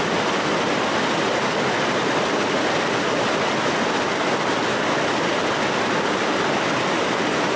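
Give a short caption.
Mountain stream cascading over rocks into a pool.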